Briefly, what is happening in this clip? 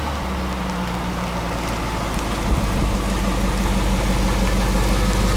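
A 1976 Chevrolet Corvette's original small-block V8 running at low speed as the car backs toward the microphone, growing steadily louder.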